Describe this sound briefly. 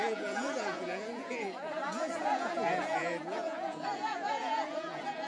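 Crowd chatter: many people talking at once in overlapping voices, at a steady moderate level.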